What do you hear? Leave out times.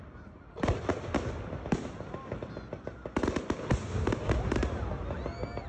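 Aerial firework shells bursting in sharp, irregular bangs, at times several in quick succession, over the voices of onlookers.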